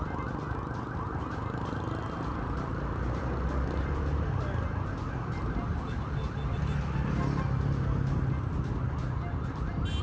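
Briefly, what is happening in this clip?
Ambulance siren in a fast yelp, rapidly repeated rising sweeps, heard over the motorcycle's running engine and street traffic.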